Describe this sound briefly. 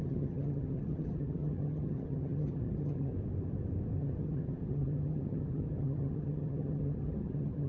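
Steady cabin noise inside an Airbus A320 climbing after take-off: a loud, even rumble of jet engines and airflow, with a faint high hum above it.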